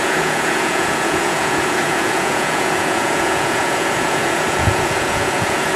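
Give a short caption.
iRobot Roomba robot vacuum running as it drives to its charging dock. Its motor and brushes make a steady whirring hiss with a constant whine.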